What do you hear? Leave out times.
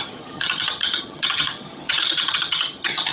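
Fast typing on a SteelSeries Apex M750 mechanical keyboard with QX2 switches.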